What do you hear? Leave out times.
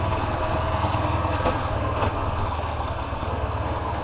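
Honda VFR1200X Crosstourer's V4 engine running steadily at low revs as the motorcycle is ridden slowly over a rough dirt track.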